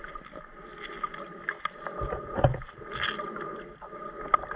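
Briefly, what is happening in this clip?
Muffled underwater sound heard through a waterproof camera housing while snorkel-diving for mussels.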